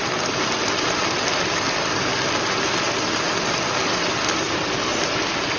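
Large pan of biryani rice and water boiling hard on a stove turned to high heat: a steady bubbling noise as the water cooks off into the rice.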